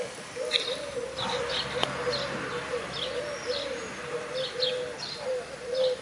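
Birds calling: a steady run of low, wavering notes repeating without pause, with short high chirps scattered through.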